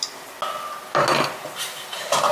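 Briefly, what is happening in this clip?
Kitchen handling noises: knocks and clatter of dishes on a counter.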